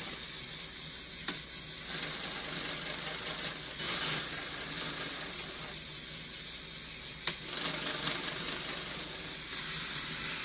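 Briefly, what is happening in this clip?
Motor-driven LEGO loom running, its small electric motors whirring and plastic gears and parts rattling as it weaves.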